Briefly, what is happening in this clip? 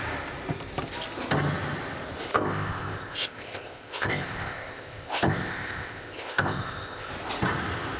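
Squash rally.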